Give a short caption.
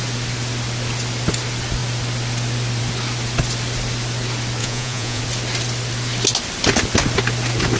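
A steady low electrical hum with scattered sharp clicks and taps of tools on a circuit board while it is being desoldered.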